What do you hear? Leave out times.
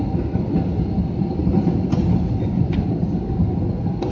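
Jet airliner cabin noise during the approach to landing, heard from inside the cabin: a steady rumble of airflow and engines, with a faint whine that sinks slightly in pitch.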